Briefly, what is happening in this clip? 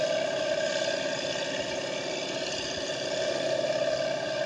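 1/16 scale RC Sherman tank running on gravel with a steady, engine-like drone that wavers in pitch as it drives.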